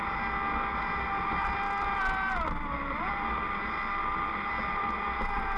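Traxxas Spartan RC boat's brushless electric motor whining steadily at high throttle on a 4S LiPo, over a low rush of water and wind. About halfway through, the whine drops in pitch for a moment as the throttle eases, then climbs back.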